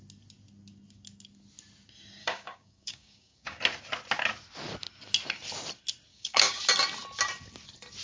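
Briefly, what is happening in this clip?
Small clay cups and pots being washed by hand in a steel basin of water: water sloshing and dripping, with scattered clinks and knocks of the clay against the metal basin.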